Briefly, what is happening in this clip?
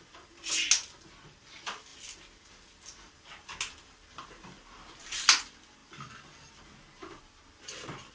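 Long green peppers being handled and packed by hand into a glass jar: scattered light knocks, clicks and rustles of peppers against glass and each other.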